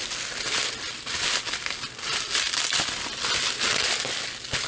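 Bubble wrap and plastic packing crinkling as it is handled, with two sharper crackles about three and four seconds in.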